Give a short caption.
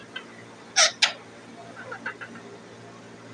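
Rose-ringed parakeet calling, a scattered run of short chattering chirps and squawks.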